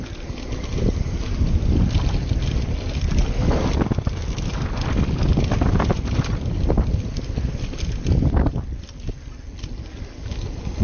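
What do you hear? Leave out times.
Wind buffeting an action camera's microphone as a mountain bike descends fast on a dirt trail, with tyre noise on the dirt and a dense run of knocks and rattles from the bike over bumps.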